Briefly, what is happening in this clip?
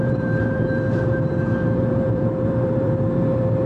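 CNC milling machine cutting a metal part under flood coolant: the spindle and cutter make a steady, unbroken tone with a fainter higher tone above it, over a dense rushing noise of cutting and coolant spray.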